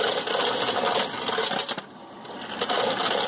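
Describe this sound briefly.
Drink-fountain ice dispenser dropping ice into a large plastic cup.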